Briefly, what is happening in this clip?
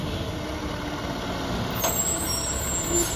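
Peterbilt garbage truck with a New Way Sidewinder automated side-loader running steadily while its hydraulic arm lifts and dumps a trash cart, with a few sharp knocks as the cart is emptied into the hopper.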